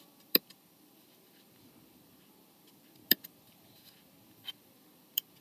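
Sharp single computer clicks in near silence as a slideshow is stepped through: two loud ones well apart, then a few quicker, softer ones near the end, the last two in quick succession.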